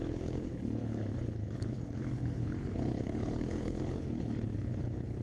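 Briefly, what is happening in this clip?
ATV engine running steadily as the quad rides along a dirt trail, picked up from the rider's helmet.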